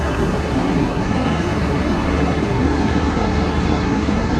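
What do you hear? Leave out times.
Steady rolling rumble of a passenger train's coaches running past along a station platform.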